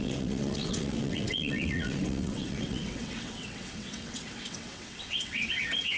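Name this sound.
bulbul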